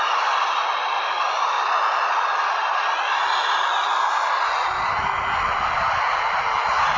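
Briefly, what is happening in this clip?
Hiss from an FM handheld radio's receiver, a Kenwood TH-D72A on a whip antenna listening to the SO-50 satellite's downlink, with faint wavering signals buried in the noise.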